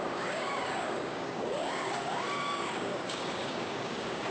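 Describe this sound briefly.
Assembly-line machinery.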